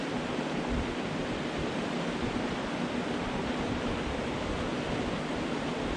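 Steady rush of a shallow mountain creek flowing over a rocky riffle.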